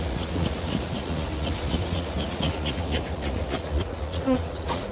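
Honeybees buzzing around an open hive, with faint clicks and scratches of hive parts being handled. Near the end one bee buzzes briefly close by.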